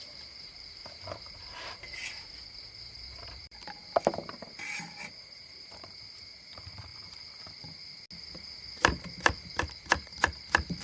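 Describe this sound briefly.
Hands swishing green onions in a bowl of water.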